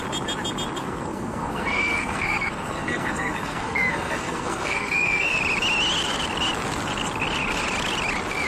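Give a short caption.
Loud, steady street and traffic noise, with a thin high tone over it that wavers up and down in short stretches.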